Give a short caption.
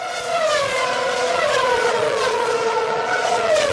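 High-revving Formula 1 car engines passing one after another, each note gliding down in pitch as a car goes by.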